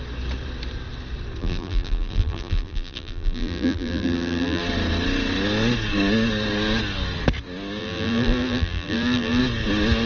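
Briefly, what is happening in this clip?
2008 KTM 300 EXC single-cylinder two-stroke enduro engine under way, the revs repeatedly rising and falling as the rider works the throttle and gears.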